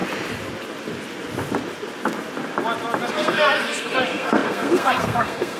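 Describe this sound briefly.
Hall ambience around a caged MMA bout: distant shouting voices come and go, with a few short, dull thuds from the fighters' feet and strikes on the canvas.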